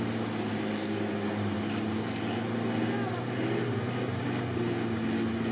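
Suzuki Samurai's engine running hard under load, its pitch wavering up and down with the throttle, as the 4x4 churns its wheels through a deep, sticky bog.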